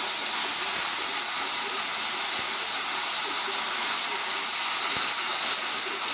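MIG welding arc running on a steel bar, a steady hiss that stops suddenly near the end as the trigger is released.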